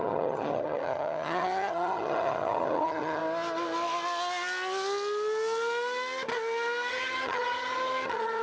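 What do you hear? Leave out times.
Formula 1 car engine at high revs.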